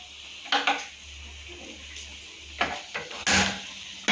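Kitchen clatter as a non-stick pan is set on a gas stove's grate and a gas lighter is clicked to light the burner. There are short knocks about a second in and near three seconds, then two louder, sharp clanks near the end.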